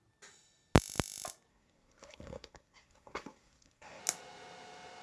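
Scattered clicks, a sharp knock and brief rustling from handling engine parts on a metal workbench, then a faint steady hum from about four seconds in.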